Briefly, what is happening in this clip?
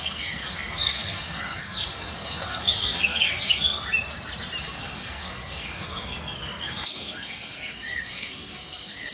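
A dense chorus of many songbirds singing at once, with overlapping chirps and trills throughout.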